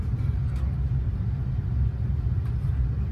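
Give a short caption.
Steady low rumble of a commuter rail passenger coach in motion, heard from inside the car: the wheels running on the rails.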